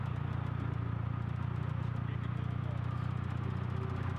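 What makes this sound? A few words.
car engine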